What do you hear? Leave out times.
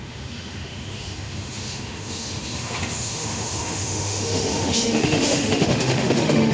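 The August Kranti Tejas Express, hauled by an electric locomotive, approaches at speed.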